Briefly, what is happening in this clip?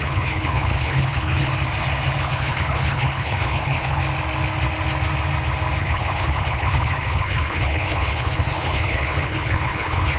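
1995 Ford Mustang SVT Cobra R's V8 engine idling steadily.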